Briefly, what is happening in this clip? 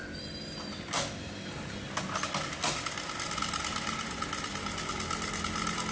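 Marantz SD-3030 cassette deck's mechanical transport keys clicking as they are pressed and released, several times. Between the presses the tape transport runs with a steady whir.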